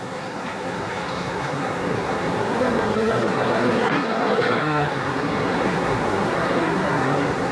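A steady low mechanical hum, like a fan or air conditioner, that grows slightly louder, with a single sharp click about three and a half seconds in.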